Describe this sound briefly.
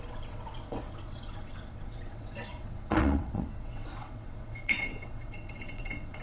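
Handling noise from a phone: a few light clicks and knocks.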